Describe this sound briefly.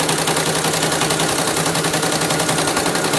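CNY portable embroidery machine stitching steadily at speed: a fast, even rattle of needle strokes over a steady hum. It is running smoothly on a test stitch-out after its rotary hook area was reset.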